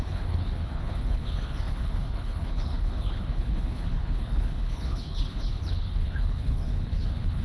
大安森林公園, Taipei City - Humming
in the Park, Bird calls, Foreign care workers are humming